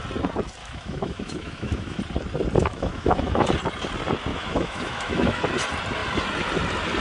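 Kubota tractor's diesel engine running while plowing, with irregular rattling and wind buffeting the microphone.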